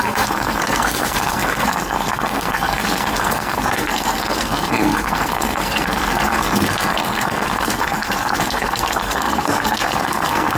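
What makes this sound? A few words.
knife chopping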